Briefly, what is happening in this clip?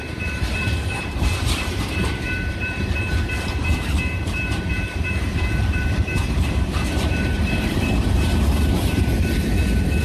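Freight train's tank cars and covered hoppers rolling past: a steady low rumble of steel wheels on rail, with clicks of the wheels over rail joints.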